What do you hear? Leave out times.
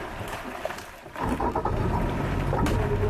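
Boat motor running, with wind on the microphone.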